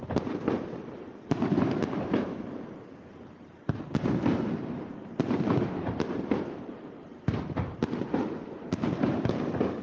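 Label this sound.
fireworks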